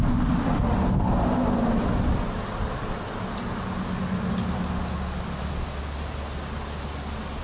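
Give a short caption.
Insects chirring in a steady high drone.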